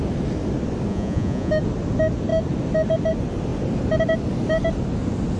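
Metal detector giving short, clean mid-pitched beeps in little groups of two and three as its coil sweeps back and forth over a shallow buried target. Under it is a steady rush of wind on the microphone and surf.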